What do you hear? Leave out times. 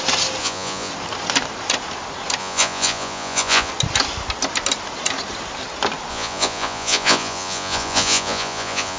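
Scattered plastic clicks and knocks as wiring connectors are unclipped from the back of a 2001 VW Beetle's inner door trim panel.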